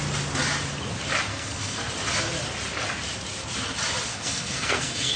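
An elephant's wet hide being scrubbed by hand in repeated, irregular rubbing strokes, with water hissing from a hose.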